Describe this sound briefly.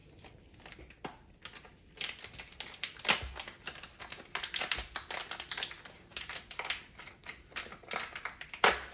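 Clicks and clatter of a stainless steel coffee canister and its lid being opened and handled on a countertop, mixed with the crinkling of a foil coffee bag.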